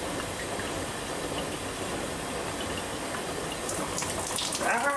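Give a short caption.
Hotpoint Ultima WT960G washing machine on a wool wash, with a steady rush of water running into and around the drum.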